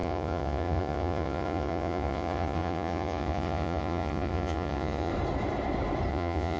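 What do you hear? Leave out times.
EMD GP9 diesel-electric locomotive's 16-cylinder diesel engine idling steadily while it is turned on a turntable, a low rumble with a steady hum above it and a few faint clicks.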